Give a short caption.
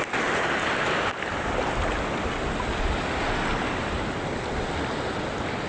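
Steady rush of sea surf washing over a rocky reef flat, with some wind.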